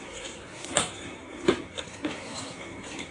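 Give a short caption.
Close-up eating sounds: fingers squishing rice and curry on steel plates, with chewing and lip smacks. Scattered sharp clicks.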